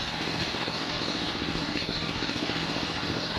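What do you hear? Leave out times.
Homemade circular sawmill driven by a single-cylinder diesel engine running steadily.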